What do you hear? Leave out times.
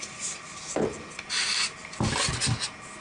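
Hard plastic parts of a laser star projector handled and fitted together, the ribbed mounting stake worked onto its swivel arm: scattered clicks and knocks.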